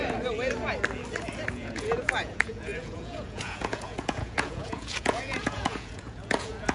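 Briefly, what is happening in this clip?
One-wall paddleball rally.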